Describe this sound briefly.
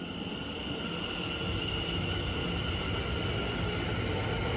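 Greater Anglia electric passenger train running along the platform and pulling away.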